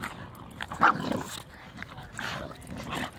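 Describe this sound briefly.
A Staffordshire Bull Terrier and an English Bulldog making short, irregular dog noises through their mouths while both grip and tug the same toy.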